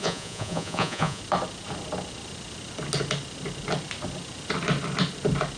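Plastic keycaps being pushed onto key switch stems: faint, irregular clicks and taps of plastic.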